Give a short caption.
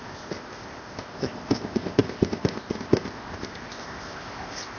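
Pencil tip tapping and clicking on a plastic canvas sheet while marking measurements along a ruler.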